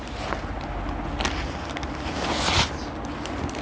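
Plastic shopping bag rustling and crinkling as folded cloth curtains are pulled out of it and handled, with louder rustles about one and a half seconds in and again near three seconds.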